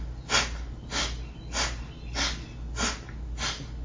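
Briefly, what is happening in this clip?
Alternate-nostril Kapalabhati breathing.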